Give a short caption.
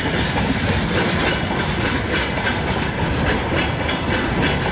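Freight gondola wagons rolling slowly past behind a TGM6D diesel-hydraulic shunting locomotive, with a steady clickety-clack of wheels over the rail joints.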